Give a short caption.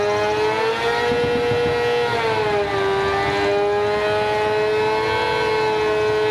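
Suzuki GSX-R 750's inline-four engine held at high revs to spin the rear tyre in a burnout.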